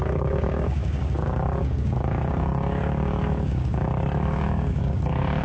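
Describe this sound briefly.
ATV engine revving hard in repeated bursts.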